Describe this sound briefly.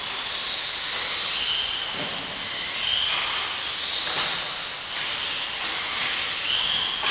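Vintage electric radio-controlled off-road buggies running laps: a steady hiss of motors, gears and tyres, with short high whines that come and go as the cars accelerate. A few sharp knocks.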